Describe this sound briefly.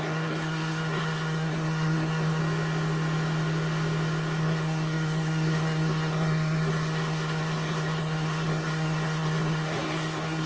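CNC router spindle running a knurled ceramic-tile bit that grinds through carbon fiber sheet: a steady whine and hiss.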